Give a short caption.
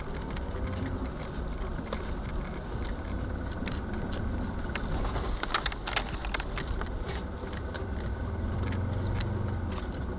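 A car driving, running steadily with a low rumble, with many small clicks and rattles throughout.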